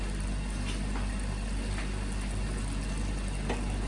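Steady low hum with an even hiss under it and a few faint clicks: kitchen background noise.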